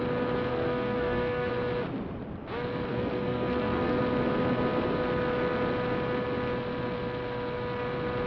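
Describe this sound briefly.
Brushless electric motor and propeller of a small FPV plane whining steadily in flight, a Turnigy 2822-1450 motor turning a 7060 slow-fly prop.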